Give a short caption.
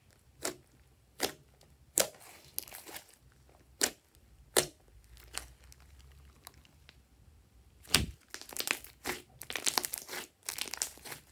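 Hands squishing and pressing a large mass of glossy slime on a tabletop: irregular sharp pops and crackles as it is squeezed.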